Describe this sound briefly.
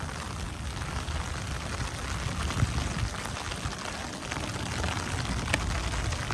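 Steady rain falling, an even hiss of drops.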